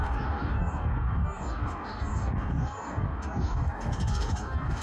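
Small birds chirping and singing, with many short, quick calls, over a gusty rumble of wind on the microphone.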